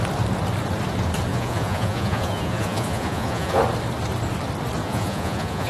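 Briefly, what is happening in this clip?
Meltwater and bits of ice dripping and pattering from ice-coated tree branches in a rapid thaw, a steady light patter that sounds like rain.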